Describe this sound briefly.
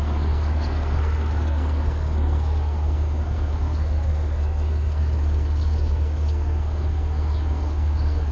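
A loud, steady low rumble throughout.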